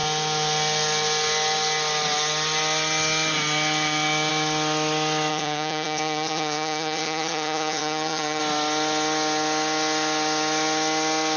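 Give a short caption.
Backpack brush cutter engine running at high speed while its nylon trimmer head cuts grass.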